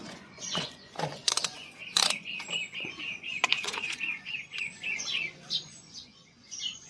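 A small bird chirping in quick runs of short, repeated chirps, with a few sharp clicks from engine parts being handled.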